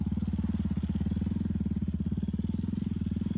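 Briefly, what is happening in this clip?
Stunt motorcycle's engine running at steady, fairly low revs during slow-speed circling, with little change in pitch.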